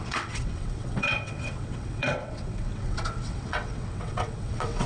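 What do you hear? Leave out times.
Electric business card slitter running, its motor and feed rollers drawing sheets through the slitting blades with a steady hum.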